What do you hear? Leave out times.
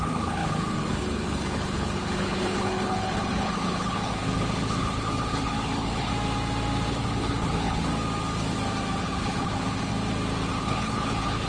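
Wheat thresher driven by a FIAT 640 tractor's drive shaft, running steadily under load as wheat is fed in.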